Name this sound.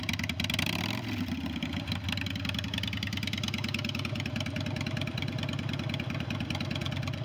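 motorcycle engine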